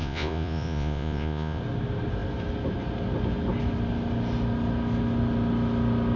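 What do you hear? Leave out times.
Chiba Urban Monorail suspended train running along its overhead track, heard from inside the car: a steady running rumble with a low drive hum.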